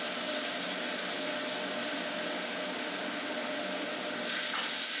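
Steady sizzling hiss of sauce, green pepper and pineapple cooking in a wok over a gas flame, growing a little louder near the end.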